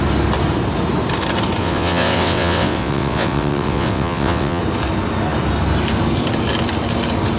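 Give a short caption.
Electric-hydraulic flash-butt rail welding machine flashing a rail joint.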